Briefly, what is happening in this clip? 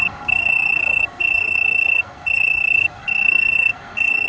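A male Italian tree cricket (Oecanthus pellucens) singing.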